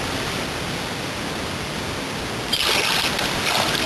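A hooked tararira (trahira) thrashing at the water surface, with a cluster of splashes and one sharp click starting a little under three seconds in, over a steady background hiss.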